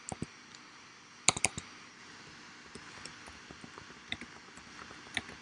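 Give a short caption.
Computer keyboard keys being pressed.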